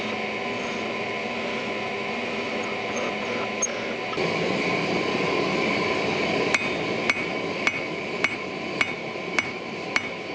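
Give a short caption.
A drill press motor hums steadily.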